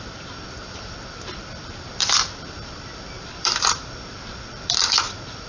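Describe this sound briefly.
A spoon clinks and scrapes in a glass jar of xylitol.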